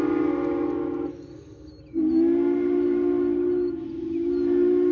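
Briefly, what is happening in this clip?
Locomotive whistle blowing two long blasts, a chord of several steady notes.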